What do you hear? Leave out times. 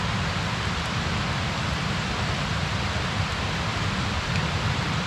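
Steady rain falling in a forest: an even hiss without breaks.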